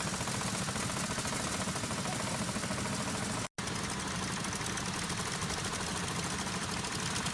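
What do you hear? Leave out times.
Anzani Iron Horse walk-behind tractor engines running steadily under load while pulling ploughs, a fast continuous knocking beat.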